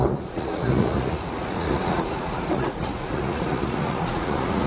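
Prameks commuter train running at the platform: a steady rumble and hiss, with a few brief knocks.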